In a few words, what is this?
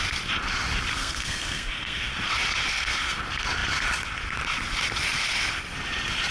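skis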